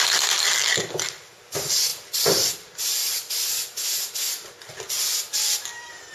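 Aerosol spray paint can hissing: one longer spray at the start, then a run of short bursts about two a second, as paint is laid on a transmission case.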